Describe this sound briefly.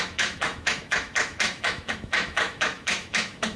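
Percussion head massage with clasped hands.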